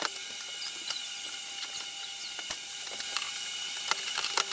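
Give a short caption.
Scattered small clicks and taps of metal and plastic drain parts being handled and threaded together as a sink drain assembly is fitted to a vanity sink, over a steady faint hiss with a thin hum.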